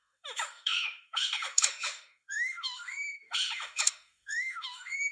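Rose-ringed parakeet squawking in a quick run of short harsh calls, a few of them dipping and rising in pitch.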